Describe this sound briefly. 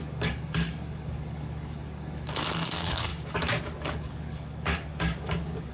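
A tarot deck being riffle-shuffled by hand: scattered sharp clicks and taps of the cards.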